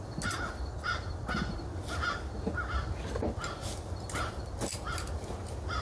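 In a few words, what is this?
bird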